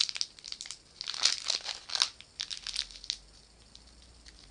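A small sweets packet crinkling and crackling in short bursts as it is twisted and pulled at by hand and teeth, the sound thinning out after about two seconds; the packet is hard to open and does not tear open.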